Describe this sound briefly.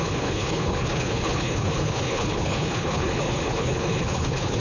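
Inside the cab of a 1979 Dodge D300 pickup driving at a steady road speed: its 360 V8 with a four-barrel carburettor runs steadily under the road and wind noise.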